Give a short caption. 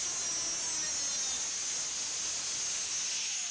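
Angle grinder with an abrasive disc grinding a steel saw blade: loud grinding noise with a high steady whine.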